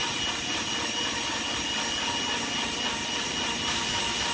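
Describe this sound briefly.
Sujata mixer grinder's motor running at full speed, blending a banana and milk shake in its jar.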